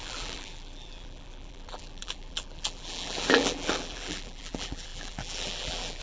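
Rustling with scattered light clicks and knocks of trash and packaging being handled in a dumpster, with one louder bump about three and a half seconds in.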